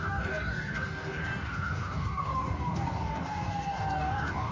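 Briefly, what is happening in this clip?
A siren wailing in slow cycles.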